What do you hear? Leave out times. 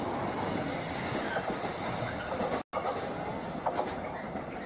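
Container freight train's wagons rolling past close by, loaded intermodal flat wagons clattering over the rail joints.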